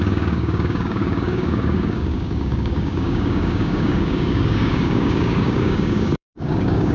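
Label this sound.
traffic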